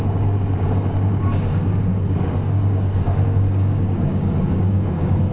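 Nissan Diesel RA274 city bus's diesel engine running with a steady low drone, joined by a faint steady whine from about halfway through.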